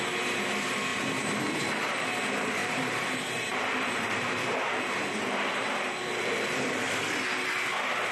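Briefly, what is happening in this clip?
A motor-driven machine running steadily: a continuous rushing noise with a constant thin whine over it.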